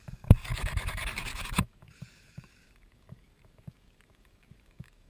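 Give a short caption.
Handling noise of an action camera in a waterproof housing: rubbing and scraping against the housing.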